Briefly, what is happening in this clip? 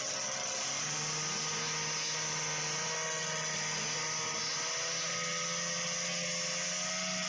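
Two vintage two-stroke snowmobile engines, one of them a Polaris 340, idling at the drag-race start line.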